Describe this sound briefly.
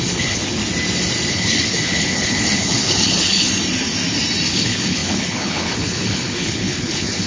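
Two freight trains rolling past each other on adjacent tracks, a close double-stack intermodal train and a manifest of hoppers and tank cars: a steady rumble of cars on the rails, with several thin, high wheel-squeal tones over it.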